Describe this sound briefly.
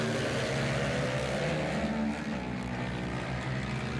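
Several speedway quad bikes' engines revving and racing together, a mix of engine notes rising and falling in pitch as the riders accelerate and ease off.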